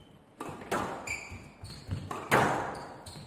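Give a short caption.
A squash rally.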